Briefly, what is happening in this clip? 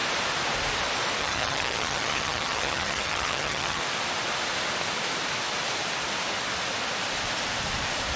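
Rushing mountain stream tumbling over boulders and small falls: a steady, even rush of white water.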